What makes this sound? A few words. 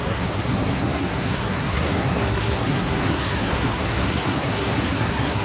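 waterfall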